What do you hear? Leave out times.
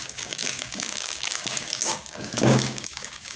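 Plastic chocolate bar wrapper crinkling continuously as it is handled and tugged at.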